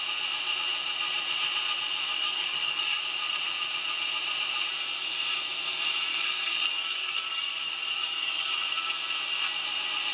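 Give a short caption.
A 2x72 belt grinder running a coarse surface conditioning (Scotch-Brite) belt, with a steel knife blade held against the platen. It makes a steady high whine.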